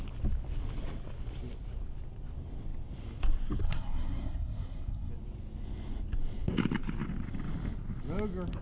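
A single sharp shot about six seconds in, the loudest thing heard, typical of the blank gun fired at the thrower's station to mark a single retrieve for a retriever in training. A brief pitched call follows about a second and a half later.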